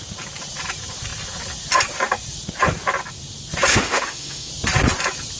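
Trampoline bouncing: a jumper lands on the mat about once a second, each landing a short thump. The thumps grow louder toward the end.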